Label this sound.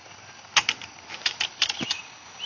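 leaf blower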